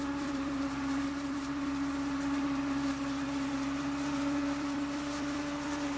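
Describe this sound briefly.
Tractor-drawn Jumil JM 4200 forage harvester with a full-width header running while it chops standing corn, a steady machine hum at an even pitch that slowly grows louder as it approaches.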